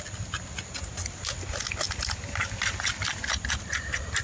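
Knife scraping scales off a freshly caught tilapia: a faint, irregular run of short, crisp scrapes, several a second.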